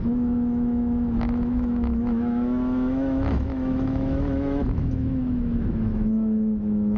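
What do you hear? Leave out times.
BMW M3 track car's engine heard from inside the cabin during a fast circuit lap, its pitch climbing and easing with the throttle.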